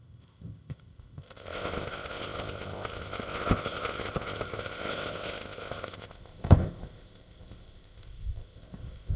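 Open wood fire crackling and hissing, with pork bacon fat sizzling as the slab is held in the flames. It starts about a second in, is full of small pops with one sharp pop about two-thirds of the way through, then dies down to a quieter hiss.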